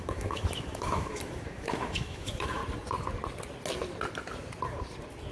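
Pickleball paddles striking the hollow plastic ball: about a dozen sharp pops at irregular intervals, from play on this and neighbouring courts.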